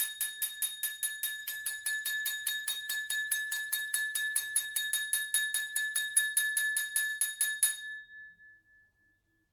Sound effects > Other
Glass applause 17
applause, cling, clinging, FR-AV2, glass, individual, indoor, NT5, person, Rode, single, solo-crowd, stemware, Tascam, wine-glass, XY